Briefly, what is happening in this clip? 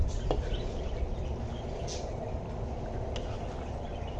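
Eggs and chicken sizzling in chili paste in a wok while a spatula stirs, with a few sharp clicks of the spatula against the pan. Birds chirp faintly in the background.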